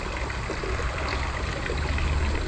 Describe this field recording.
In the Temple Square, Fountain, Bird calls, Cicadas cry, Traffic Sound, Binaural recordings, Sony PCM D50